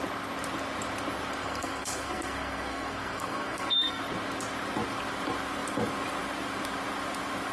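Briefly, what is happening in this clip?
Egg-and-beef martabak in spring-roll wrappers shallow-frying in oil in a nonstick pan: a steady sizzle with scattered crackles and pops as hot oil is spooned over the top.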